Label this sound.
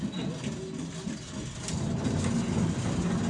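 boat engine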